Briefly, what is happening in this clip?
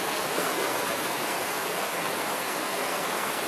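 Steady rush of river water flowing over the rocks of a waterfall stream.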